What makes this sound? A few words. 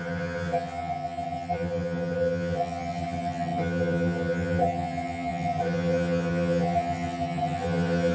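level crossing alarm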